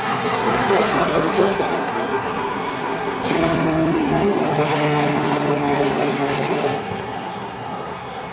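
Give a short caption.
Jet airliner engines running loud and steady as a narrow-body jet rolls out after touchdown.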